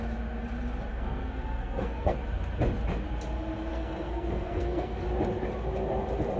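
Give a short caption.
Inside an E231-series commuter train car: a steady rumble of wheels on rail with scattered clicks.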